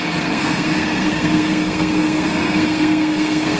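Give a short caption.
Airbus A330-200's GE CF6-80 turbofan engines running at taxi power.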